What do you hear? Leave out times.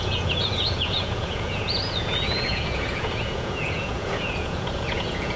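Many small songbirds chirping and chattering at once in dense, overlapping high calls.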